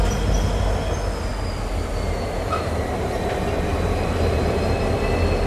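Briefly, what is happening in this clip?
A light-engine consist of seven Pacific National diesel-electric locomotives (XR, X and G classes) rolling slowly past on curved track.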